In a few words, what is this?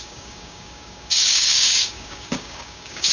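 spray can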